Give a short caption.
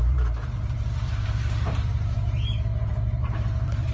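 1972 Dodge Charger's engine idling steadily with a loud, low pulsing note, heard from beside the car.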